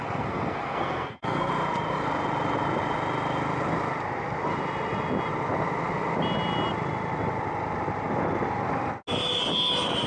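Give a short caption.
Busy road traffic heard from a moving motorbike: steady engine and road noise with several short horn toots.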